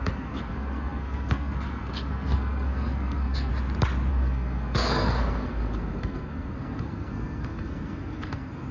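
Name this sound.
football kick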